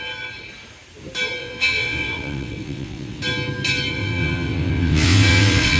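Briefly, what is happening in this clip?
Arcade & Attica No. 18, a 2-6-0 steam locomotive, rolling slowly with its bell ringing steadily.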